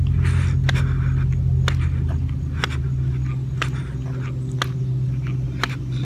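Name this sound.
motor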